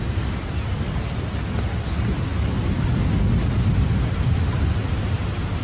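Steady rain falling, an even continuous hiss, with a low rumble swelling about two and a half to three and a half seconds in.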